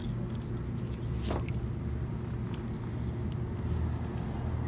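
Rubber rear-window gasket being pried and tucked by gloved hands with a plastic trim tool: soft handling noise with a few sharp clicks, over a steady low background hum.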